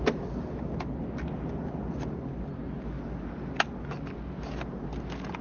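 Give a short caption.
Steady car-cabin rumble while driving, with small plastic clicks and rattles as a cassette tape is handled and loaded into the dashboard tape deck.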